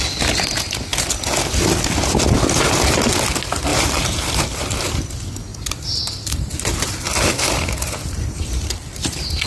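Dry leaf litter crinkling and rustling, with many small clicks and snaps, as hands work through the leaves and a knife cuts and trims wild mushroom stems.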